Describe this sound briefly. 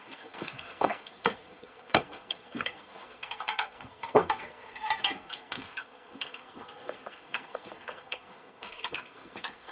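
Clicks, taps and knocks of a screwdriver and hands working the plastic housing covers off a Kenmore Ultra Stitch 12 sewing machine.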